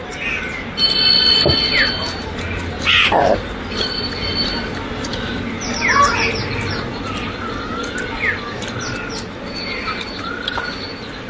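Birds chirping and calling in the background, with repeated short chirps, a trill and a louder harsh call about three seconds in. A single sharp knock sounds about one and a half seconds in.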